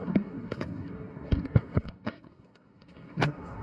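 Footsteps on pavement with knocks from the handheld phone as a person walks: irregular sharp clicks and scuffs, about seven in all, with a short quiet spell about two and a half seconds in.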